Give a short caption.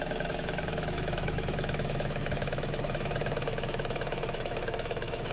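Perodua Kenari engine running with a worn air-conditioning compressor pulley bearing, a steady metallic rattle of metal on metal: the pulley bearing has failed and the pulley is loose.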